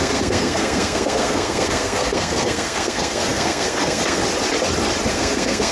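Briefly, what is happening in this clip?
Steam-hauled heritage train running along the line, heard from an open carriage window: the steady rumble and clickety-clack of the coach wheels over the rail joints.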